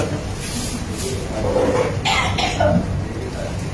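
A person coughing: a few short coughs close together about two seconds in, with low voices around them.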